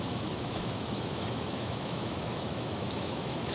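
A steady hiss of outdoor ambient noise, even and rain-like, with a few faint ticks.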